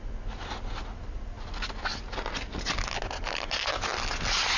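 Packaging crinkling and tearing as it is opened. It is faint at first and grows louder and busier over the last two seconds.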